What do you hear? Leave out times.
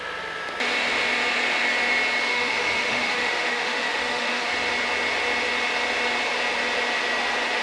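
Electric stand mixer with a wire balloon whisk running steadily, beating egg whites into meringue as sugar is added.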